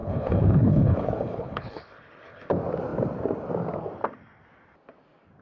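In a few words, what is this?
skateboard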